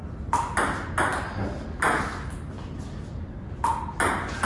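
Table tennis serve and rally: the celluloid-type ball clicks sharply off the paddles and the table top, about seven hits, each with a short ring.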